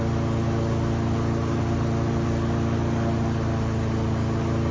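Airboat engine and its large air propeller running loud and steady at an even pitch.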